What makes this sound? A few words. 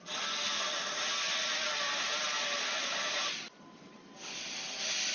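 electric drill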